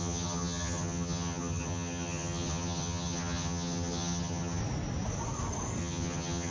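Insects calling in the background: a steady high-pitched whine with a pulsing trill of a few beats a second that comes and goes over it.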